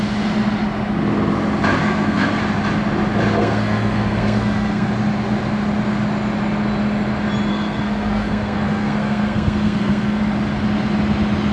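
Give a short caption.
Pacific National 83 class diesel locomotives working under power at a distance.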